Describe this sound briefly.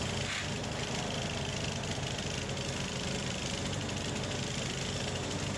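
Demolition excavator's engine running steadily under load, with occasional cracks and crunches of breaking wood as the house structure is torn apart.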